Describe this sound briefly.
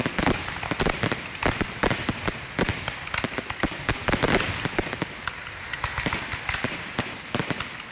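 Aerial fireworks grand finale.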